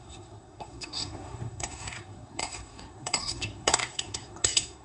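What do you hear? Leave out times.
Food being mixed in a stainless steel bowl.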